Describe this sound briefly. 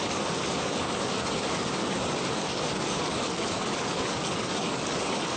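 Steady rain falling: an even hiss of many drops, with the odd single drop ticking out now and then.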